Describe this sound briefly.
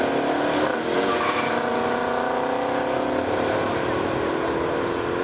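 Old muscle car engines at full throttle down a drag strip, rising in pitch and dropping back as they shift gears.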